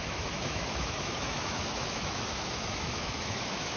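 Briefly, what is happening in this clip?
Water cascading in a sheet from the rim of a mushroom-shaped fountain and splashing into its tiled basin: a steady rushing splash.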